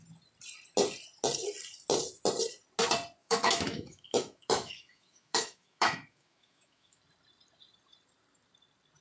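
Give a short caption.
Pork cubes frying in a stainless steel wok: a fading sizzle.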